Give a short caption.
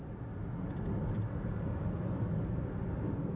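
Steady low road and engine rumble of a car driving at highway speed, heard inside the cabin.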